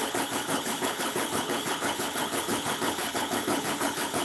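Starter motor cranking a 24-valve 5.9 Cummins diesel over at a steady, even pulse without the engine firing, while an injector line is cracked open to bleed fuel through. The no-start is later traced to a dirty crankshaft position sensor connector, which left the computer reading zero engine speed.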